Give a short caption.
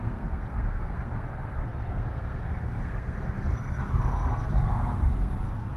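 Steady low engine and road hum of a car driving slowly along a city street, with other traffic swelling past a few times.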